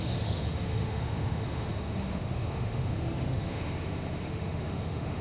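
Semi-truck's diesel engine running at low speed, a steady low rumble heard from inside the cab, with a brief faint hiss about three and a half seconds in.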